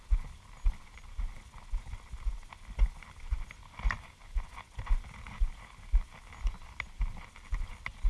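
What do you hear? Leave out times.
Footsteps of a person walking along a dirt trail.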